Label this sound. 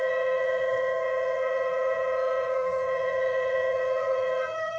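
shofar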